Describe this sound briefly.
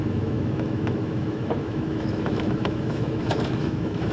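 Ferry under way: a steady low drone of the ship's engines with a hum, mixed with wind and sea noise. A few brief knocks.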